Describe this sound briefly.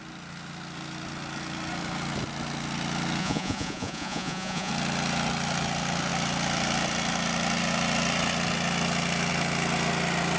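Small engine-driven air compressor running at a steady speed as it rides past on a flatcar, supplying air for a test run of a 15-inch-gauge 4-12-2 locomotive.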